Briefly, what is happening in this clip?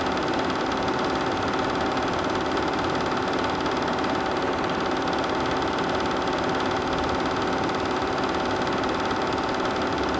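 Super 8 film projector running steadily, a constant mechanical whir with a fixed hum.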